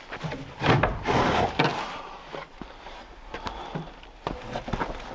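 Wooden knocks and thuds from a homemade lumber staircase being pulled loose from a doorway and lifted away, with a longer scraping clatter of wood on wood about half a second in.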